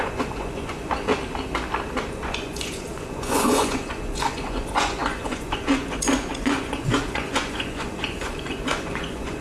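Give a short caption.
Close-miked eating sounds: a person chewing and slurping thin wheat noodles with spicy stir-fried webfoot octopus and pork belly, with many small wet mouth clicks.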